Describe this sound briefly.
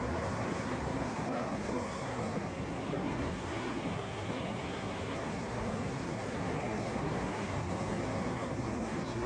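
Hurricane-force wind blowing hard and steadily through an open-sided patio roof of thatch and corrugated metal in the inner core of a hurricane: a loud, unbroken rush with a few faint knocks.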